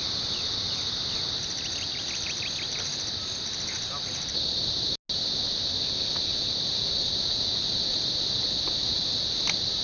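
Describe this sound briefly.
Steady high-pitched chirring of forest insects.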